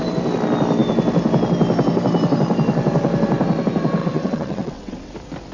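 Helicopter rotor chop, an even rhythmic beating, under a high turbine whine that falls steadily in pitch as the helicopter comes down to land. The sound drops away abruptly about four and a half seconds in.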